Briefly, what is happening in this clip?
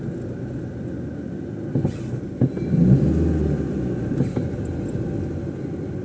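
Car driving on city streets.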